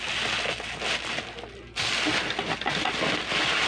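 Clear plastic parcel wrapping crinkling and rustling as it is pulled and peeled off a cardboard box. It breaks off for a moment in the middle, then resumes louder.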